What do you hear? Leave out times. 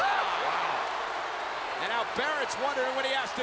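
A wrestler slammed onto the ring canvas with a Wasteland, heavy thuds of bodies on the mat.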